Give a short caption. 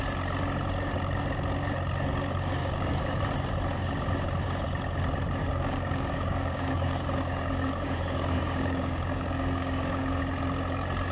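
Tractor engine running steadily at an even speed as the tractor drives along, heard from the seat just behind its upright exhaust stack and muffler.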